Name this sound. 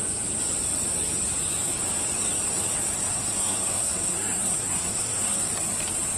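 jet engine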